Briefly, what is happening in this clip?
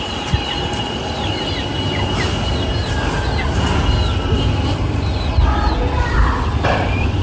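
A chicken clucking.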